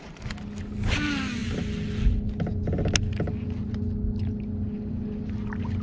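Electric bow-mount trolling motor humming steadily. About half a second in, a cast with a baitcasting reel, the line whizzing off the spinning spool in a falling whine; then a sharp click as the reel goes back into gear, and light ticking of the reel being cranked.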